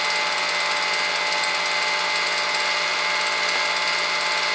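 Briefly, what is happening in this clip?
Film projector running steadily: a mechanical whir with several steady tones.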